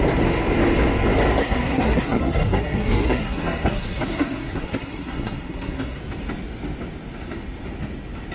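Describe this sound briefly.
R179 subway train pulling out of the station. A whine rises in pitch as it gathers speed, over the rumble and clatter of its wheels on the rails.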